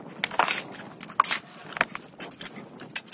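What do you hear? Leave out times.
Old fired bricks knocking and clinking against each other as they are picked up, moved and set down by hand, with loose rubble and dry debris crunching and rustling.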